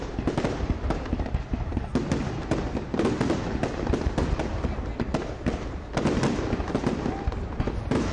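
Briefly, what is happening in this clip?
Fireworks display at its climax: aerial shells bursting in rapid, overlapping succession, a dense string of bangs and crackles over a constant low rumble.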